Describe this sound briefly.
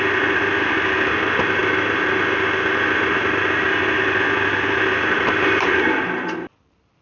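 Bench drill press running steadily while a 7 mm twist bit drills through a thin metal disc.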